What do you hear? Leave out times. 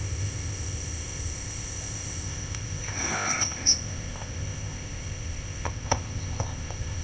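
Haimer Power Clamp induction shrink-fit machine heating a shrink-fit tool holder: a click.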